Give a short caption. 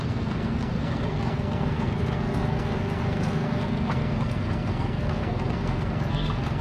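Hooves of a horse pulling a carriage, clip-clopping in a quick, even rhythm on a paved road, over a steady low rumble.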